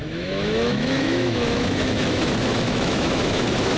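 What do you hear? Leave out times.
Snowmobile engine running slowly with a low, pulsing note.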